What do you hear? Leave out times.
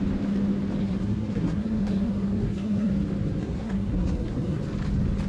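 A steady low motor hum, holding one pitch, over a rumbling wash of outdoor noise, with a few faint ticks now and then.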